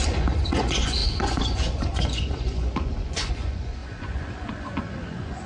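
Tennis balls being struck by racquets and bouncing on a hard court during a doubles rally: a quick string of sharp pops, the loudest about half a second in, quieter for the last two seconds or so.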